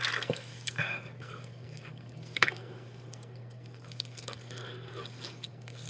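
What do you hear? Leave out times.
Close-miked chewing of bacon-wrapped steak.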